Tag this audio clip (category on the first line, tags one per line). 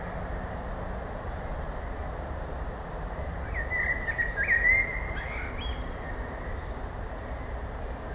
Soundscapes > Nature
alice-holt-forest
nature
field-recording
meadow
phenological-recording
raspberry-pi
soundscape
natural-soundscape